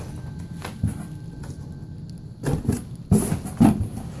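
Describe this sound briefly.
Foam packing peanuts rustling and cardboard scraping and bumping as hands dig through a shipping box and lift out an inner cardboard box.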